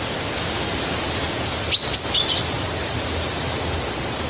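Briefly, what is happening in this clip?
Steady rushing of wind through tree foliage, with small birds chirping over it.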